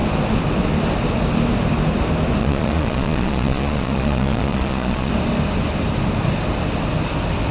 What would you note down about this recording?
Construction Yard, Machine rumbling noise, Cicada, 공사장, 굴삭기, 매미